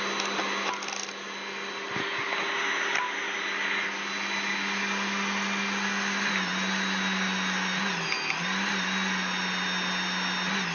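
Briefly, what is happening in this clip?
Hydraulic torque pump starting up and running with a steady hum, driving a hydraulic torque wrench that is tightening a nut on a BOP spool flange.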